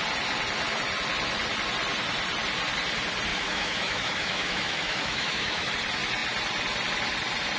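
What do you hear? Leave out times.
Band sawmill running steadily, its band blade cutting lengthwise through a teak log.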